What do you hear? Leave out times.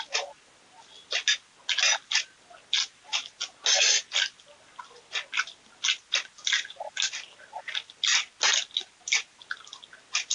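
Close-miked eating sounds from a person eating Maggi instant noodles: many short wet mouth clicks and smacks of chewing, with a few longer slurps as strands are drawn in.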